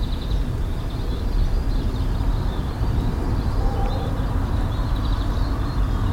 all the mornings of the ... - mar 24 2013 sun